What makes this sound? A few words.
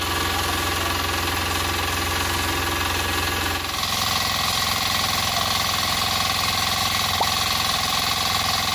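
concrete mixer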